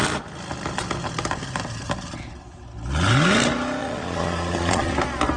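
Chevy SS's 6.2-litre LS3 V8 revved twice from idle, heard at the dual exhaust tips with a cold air intake fitted: a quick blip at the start, then a longer rev about two and a half seconds in that holds briefly and falls back.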